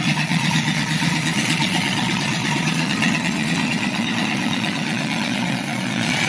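1951 Chevrolet pickup driving away across pavement, its engine running steadily with an even low exhaust pulse.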